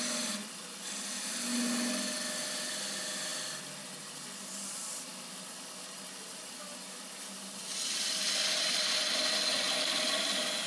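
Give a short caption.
Wood lathe spinning a thin-walled goblet while a hand-held turning tool shaves the wood, a steady hissing cut.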